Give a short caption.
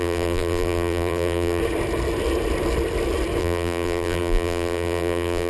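Steady wind and road noise from a road bicycle riding at speed, with a low rumble and a constant hum, as picked up by a handlebar-mounted camera.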